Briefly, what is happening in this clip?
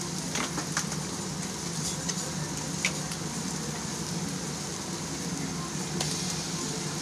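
Dishes and cutlery clinking now and then, in short clusters, over a steady low hum and a constant noisy background.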